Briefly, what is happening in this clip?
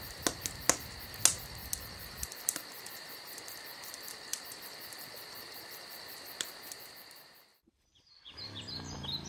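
Campfire crackling, with scattered sharp pops over a steady hiss.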